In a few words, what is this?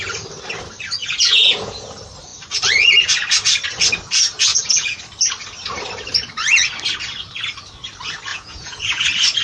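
budgerigar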